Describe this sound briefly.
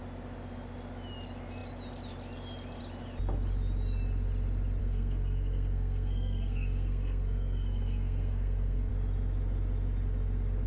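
Steady low mechanical hum of machinery running.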